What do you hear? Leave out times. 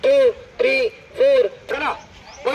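Loud shouted counting.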